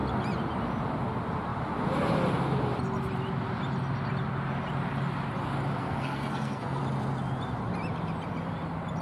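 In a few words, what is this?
road traffic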